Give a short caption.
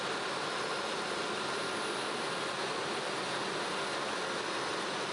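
Steady roar of a KC-135 Stratotanker's CFM56 turbofan engines running during hot-pit refueling, with a faint, steady high whine over it.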